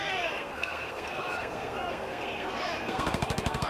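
Rapid burst of automatic gunfire, about twelve shots a second, starting about three seconds in, over a dense layer of many overlapping short gliding, sweeping sounds.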